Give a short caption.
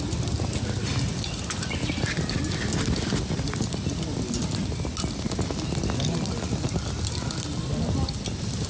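Wood fire crackling in a small folding steel fire grill, with irregular sharp pops and snaps scattered over a low steady hiss.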